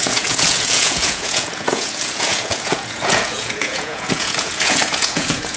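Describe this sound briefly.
A cardboard trading-card box being torn open and its foil-wrapped card packs pulled out: a run of short crinkling, rustling and scraping sounds from paperboard and foil wrappers.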